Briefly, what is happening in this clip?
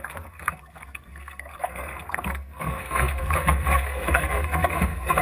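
Water rushing and splashing along the hull of an Optimist dinghy under sail, over a heavy rumble of wind on the boat-mounted camera's microphone.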